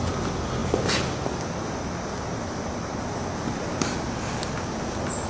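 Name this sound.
scissors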